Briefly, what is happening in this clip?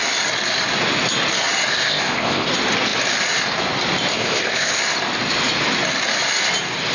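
Manual chain hoists being worked to lift a load: a continuous clatter of chain links and ratcheting clicks.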